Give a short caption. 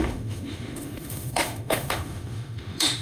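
Kitchen utensils clinking and knocking against a pan and dishes: a scattered series of short, sharp clicks, coming in two clusters.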